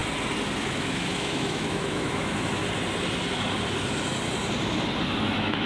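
Steady, loud running of sewer-cleaning machinery at an open manhole: the vacuum suction hose and ventilation blower working without a break.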